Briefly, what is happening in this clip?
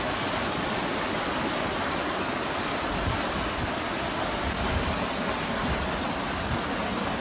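Steady rushing of floodwater, an even unbroken noise.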